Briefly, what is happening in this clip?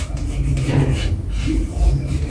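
A stitching groover dragged along the edge of sheath leather, faint scraping strokes as it cuts the stitch line.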